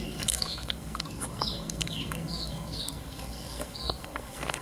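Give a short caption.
Close-up chewing and biting of a soft rice-paper summer roll, with small birds chirping repeatedly in the background.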